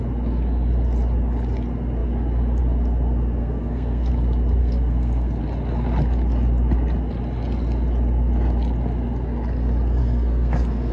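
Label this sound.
machine hum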